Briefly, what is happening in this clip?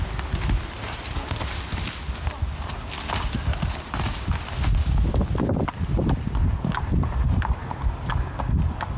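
A horse's hoofbeats.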